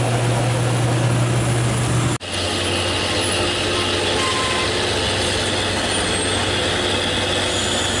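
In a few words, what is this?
truck engine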